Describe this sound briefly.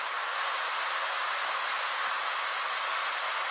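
AIRSEE GD3 nail dust collector's fan running steadily: an even rush of air with a few faint steady tones in it.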